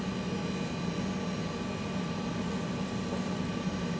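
Steady low hum with an even hiss behind it, level and unchanging throughout.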